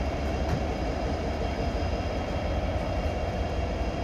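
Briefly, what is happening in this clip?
Freight train locomotives passing close under power, diesel engines running loud and steady.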